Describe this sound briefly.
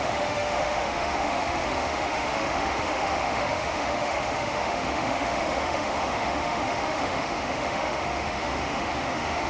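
SMRT CT251 metro train running, heard from inside the car.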